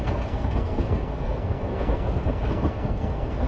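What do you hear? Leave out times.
Steam-hauled passenger train running at speed, heard from inside a coach at the window: a steady rumble with the wheels clicking over the rail joints.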